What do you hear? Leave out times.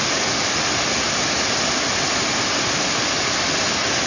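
Waterfall plunging into a rock pool: a steady rushing of falling water.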